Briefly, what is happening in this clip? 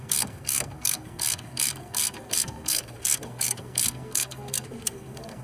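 Socket ratchet wrench clicking in short bursts on each return stroke as a 17 mm brake caliper mounting bolt is backed out.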